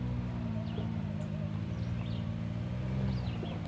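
Side-by-side UTV engine running at low, steady revs as it crawls over rock ledges, the pitch lifting slightly about three seconds in.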